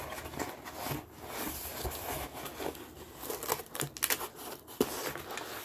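A long cardboard shipping box being handled and opened: flaps rubbing and scraping with rustling, broken by scattered sharp taps and clicks, the sharpest about five seconds in.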